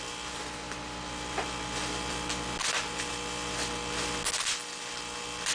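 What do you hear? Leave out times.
Irregular sharp clicks and snaps, some single and some in quick clusters, from a small object being handled, over a steady electrical mains hum.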